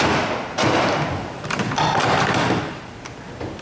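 A car door's inside handle and lock linkage being worked by hand, giving about four sharp plastic-and-metal clunks, three of them in quick succession about one and a half seconds in. The lock rod is binding and not yet making a full stroke.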